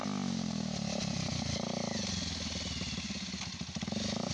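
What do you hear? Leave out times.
Bajaj Pulsar 150's single-cylinder four-stroke engine breathing through an aftermarket Akrapovic exhaust.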